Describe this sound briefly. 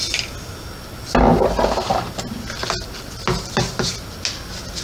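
A spoon clinks and scrapes in a glass jar of xylitol.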